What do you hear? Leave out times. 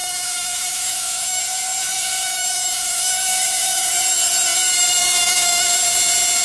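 Hubsan H107D micro quadcopter's four small motors and propellers whining in flight.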